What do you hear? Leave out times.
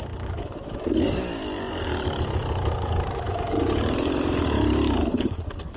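Enduro dirt bike engine revving up and down in repeated bursts on a steep rocky climb.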